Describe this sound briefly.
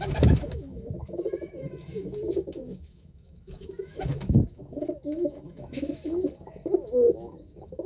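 Many domestic pigeons cooing together in overlapping, continuous low warbles, with a handful of brief sharp noises now and then.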